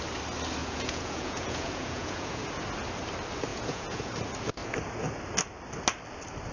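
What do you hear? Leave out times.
American beaver gnawing through the trunk of a small tree: a steady scratchy scraping of incisors on wood.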